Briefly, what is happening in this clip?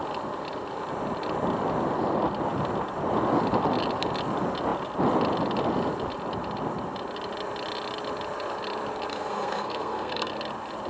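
Motorcycle engine running on the move, heard from an onboard camera, with wind rushing over the microphone.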